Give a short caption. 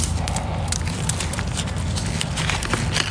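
Kitchenware handled on a wooden bamboo cutting board.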